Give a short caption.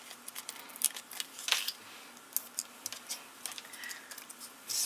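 Scattered small clicks, ticks and paper rustles from hands handling a sheet of Dimensionals foam adhesive dots on a craft mat.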